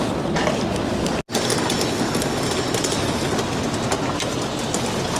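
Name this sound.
train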